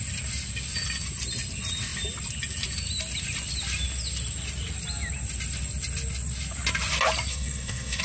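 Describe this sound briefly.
Live prawns and small fish rustling and flicking as they are shaken out of a China net trap into a metal pot: a crackly, sizzle-like patter of many small clicks.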